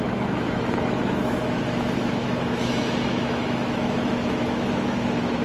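Sachman bed milling machine running with its head travelling vertically under power: a steady mechanical drone with a constant low hum, growing a little brighter about two and a half seconds in.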